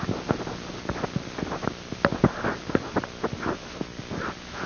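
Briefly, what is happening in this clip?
Steady electrical hum with even overtones under a light hiss.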